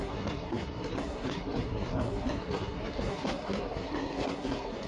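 Narrow-gauge passenger train running, its wheels clattering over the rail joints in a steady run of about four clicks a second.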